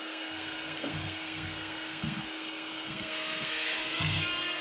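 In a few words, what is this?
oscillating tool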